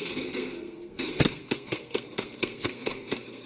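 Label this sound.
airsoft gun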